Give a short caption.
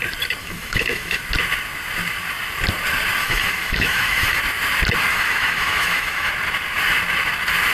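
A run of sharp knocks and clatter from firefighting gear.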